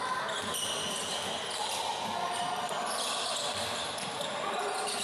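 Basketball game in a large hall: the ball bouncing on the court and short high squeaks of players' shoes, with voices calling in the background.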